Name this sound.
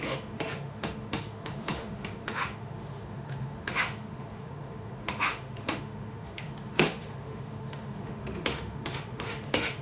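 spoon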